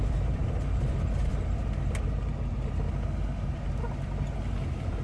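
Inside the cab of a 1982 Fleetwood Tioga Class C motorhome driving at about 25–30 mph: a steady low rumble of engine and road noise, with one sharp click or rattle about one and a half seconds in.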